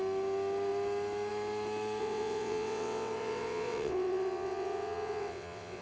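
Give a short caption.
Kawasaki ZX-25R's 250 cc inline-four running through an aftermarket Orion exhaust while riding, at high revs with the pitch slowly rising and falling. A handful of times the pitch jumps sharply, as with quick gear changes and throttle blips.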